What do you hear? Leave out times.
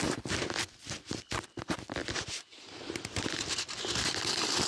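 Aluminium foil crinkling and crumpling as it is torn from a roll and wrapped by hand around potatoes for roasting in embers.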